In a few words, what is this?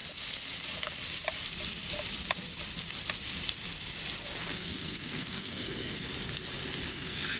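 frying pan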